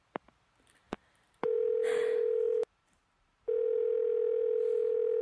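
Telephone ringback tone heard while a call is being placed: a steady beep sounding for about a second, pausing briefly, then sounding again for about two seconds. A few short clicks come just before it.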